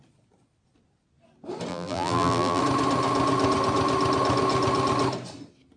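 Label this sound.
sewing machine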